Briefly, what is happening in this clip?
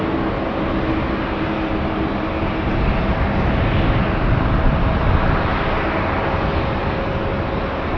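Boeing 787-9 Dreamliner jet engines running.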